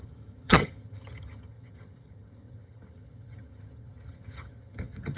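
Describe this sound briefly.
Paper being handled, cut and torn by hand, with intermittent rustling and a few sharp knocks.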